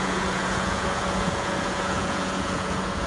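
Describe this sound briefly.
1984 John Deere 4250 tractor's six-cylinder turbo diesel engine running as the tractor drives by on a dirt road.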